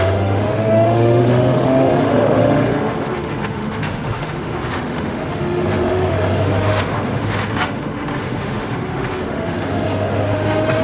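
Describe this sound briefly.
Car engine heard from inside the moving car, pulling in three stretches.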